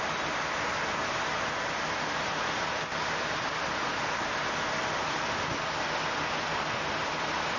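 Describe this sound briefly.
Steady running noise of a fire truck at work, with the hiss of a fire hose spraying water and a few faint knocks.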